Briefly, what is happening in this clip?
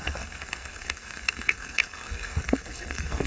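Raindrops ticking irregularly on a waterproof action-camera housing, over a faint steady hiss of rain falling on the river.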